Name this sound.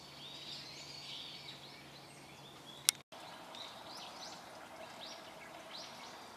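bird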